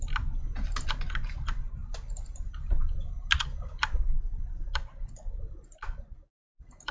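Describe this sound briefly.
Typing on a computer keyboard in irregular runs of sharp key clicks, with a few short pauses, over a low steady hum.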